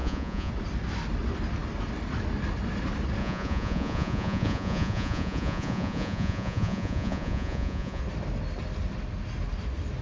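Freight train wagons rolling past at close range: a steady heavy rumble of wheels on rails, with clicks as the wheels cross rail joints.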